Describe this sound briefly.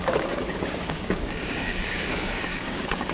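Trek Farley fat bike ridden over a wet dirt trail: fat tyres rolling and the bike rattling and clicking over bumps, with wind on the microphone.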